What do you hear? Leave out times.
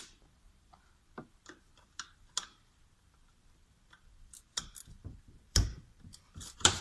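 Scattered metallic clicks, clinks and knocks of hand tools and turbocharger parts being handled on a workbench during disassembly.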